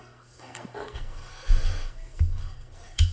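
Handling noise of a Brous Blades Division folding knife being picked up off a rubber mat and turned in the hand: light rubbing and three dull low thumps in the second half.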